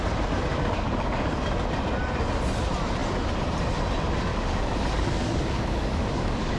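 Norfolk Southern freight train's cars rolling past close by: a steady rumble and rattle of wheels on the rails.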